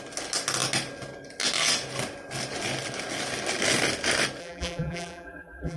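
Clear plastic wrapping being torn and peeled off small cardboard toy boxes: irregular crinkling and rustling, with a louder rip of crinkling about one and a half seconds in.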